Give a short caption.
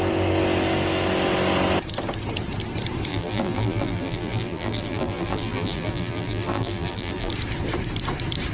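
Boat motor running steadily at trolling speed, with water rushing past the hull.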